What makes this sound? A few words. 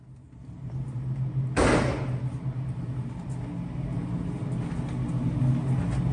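bangs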